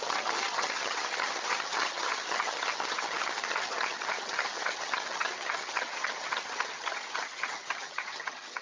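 Crowd applauding with dense, steady clapping that starts suddenly and dies away near the end.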